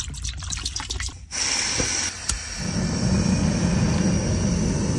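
Water pours from a plastic bottle into a stainless steel pot for about a second and a half. Then a backpacking canister gas stove hisses, a sharp click comes about two and a half seconds in, and the burner settles into a steady low rushing burn.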